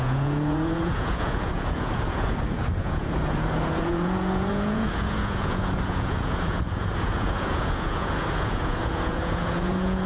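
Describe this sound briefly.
Caterham R400's engine pulling hard through the gears, revs climbing and dropping back at each upshift.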